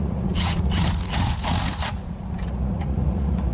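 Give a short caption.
Milwaukee cordless impact wrench running in several short bursts.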